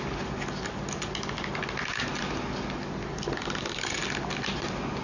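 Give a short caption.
Pages of a softcover booklet being turned and flicked by hand: light paper rustles and page flaps.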